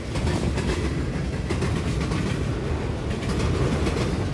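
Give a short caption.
Freight train cars, gondolas and autorack cars, rolling past close by, wheels clicking steadily over the rail joints.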